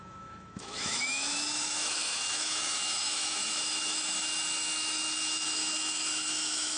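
Handheld electric air blower switching on about a second in, spinning up with a quick rising whine, then running steadily with a strong rush of air as it pumps air through a valve into an orange inflatable rescue boat.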